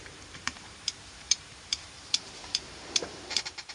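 A small 24 V relay clicking on and off in self-oscillation, driven through a series resistor and capacitor, faint and regular at about two and a half clicks a second. A few extra clicks crowd in near the end.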